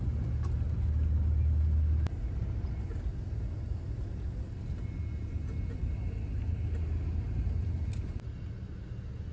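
Steady low rumble of a road vehicle on the move, heard from inside its cabin, with a few faint clicks. The rumble drops suddenly in level a little over one and a half seconds in and again near the end.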